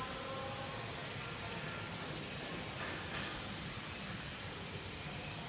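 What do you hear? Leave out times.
High-frequency induction heating machine running while heating a steel workpiece red-hot in its coil: a steady low machine rumble with a constant high-pitched whine over it.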